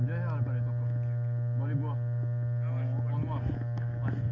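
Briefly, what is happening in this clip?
A loud, steady electrical hum with a ladder of steady overtones, unchanging throughout, with short wavering, voice-like tones over it.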